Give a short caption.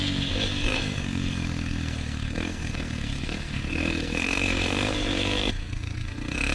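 Dirt bike engine running under way, its pitch rising and falling again and again as the rider accelerates and eases off.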